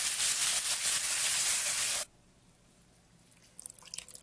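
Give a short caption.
Diced onions and olive oil sizzling in a hot frying pan as crème fraîche goes in.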